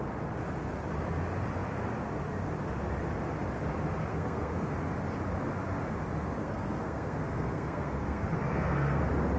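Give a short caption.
Steady outdoor traffic rumble.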